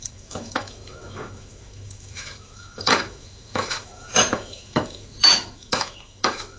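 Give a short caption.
Metal spoon stirring flour and egg into a batter in a glass bowl, clinking and tapping against the glass in irregular strokes.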